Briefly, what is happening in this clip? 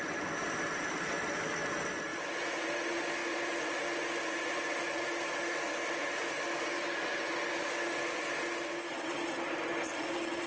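Vertical milling machine running.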